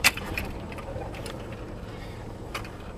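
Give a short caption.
Inside a pickup truck's cab crawling over a rough dirt trail: a steady low engine and tyre rumble, with irregular sharp clicks and rattles as the cab jolts over the bumps.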